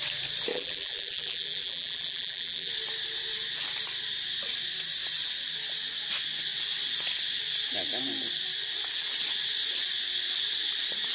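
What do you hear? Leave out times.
Steady high-pitched insect chorus that runs throughout.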